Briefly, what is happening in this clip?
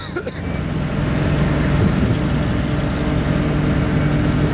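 Truck engine running at a steady pitch while driving, with road noise, heard from the cab.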